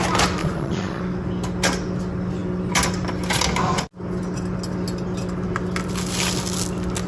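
A few sharp clicks and taps of small objects being handled, over a steady low hum, with an abrupt cut about three and a half seconds in.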